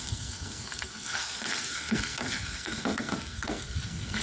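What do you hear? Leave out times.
Food frying with a steady sizzle in a British Army mess tin over a burning solid-fuel tablet, with scattered clicks and scrapes as the contents are stirred and moved around in the tin, heavier handling noise in the later part.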